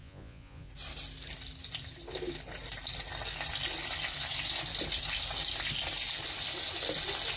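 Hot oil in an iron kadai starts sizzling about a second in as okra pods are laid into it, with a few light knocks as they go in; the sizzle builds and then holds steady.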